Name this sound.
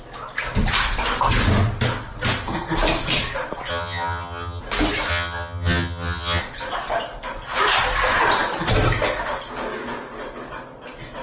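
water splashing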